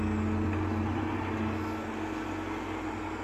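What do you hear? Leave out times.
Diesel engines of a wheeled excavator and farm tractors running steadily, with several sharp knocks as the excavator's bucket digs and dumps sand into a trolley.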